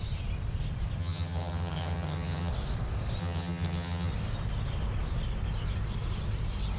十九甲健康公園, Dali Dist., Taichung City - Walking in the park
Walking in the park, Traffic sound, Bird call, Off hours, Binaural recordings, Sony PCM D100+ Soundman OKM II
Dali District, Taichung City, Taiwan, 1 November 2017, 17:31